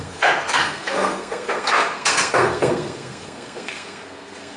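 Footsteps and a door being handled as someone leaves the room: a run of irregular knocks and clunks over the first three seconds, then one faint knock near the end.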